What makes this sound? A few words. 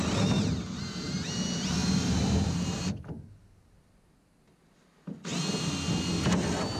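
cordless drill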